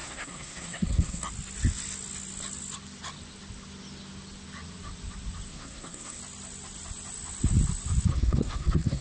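A dog sniffing and nosing at the ground in grass: soft thuds and rustling, busiest about seven and a half seconds in. Behind it a high-pitched insect buzz stops abruptly about two and a half seconds in and comes back a few seconds later.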